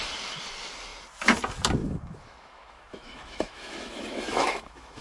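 A long-handled tool scraping and knocking against a wooden tray of straw bedding at the coop's base, with the straw rustling. There are two longer scraping stretches, the first the loudest, and a sharp knock between them.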